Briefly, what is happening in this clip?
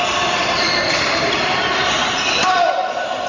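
Flypower Cakra badminton racket, strung at 29 lb, striking a shuttlecock in a rally: a few sharp hits that echo in a large hall, over the steady sound of voices.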